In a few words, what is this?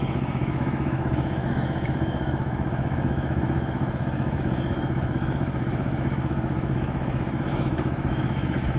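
hum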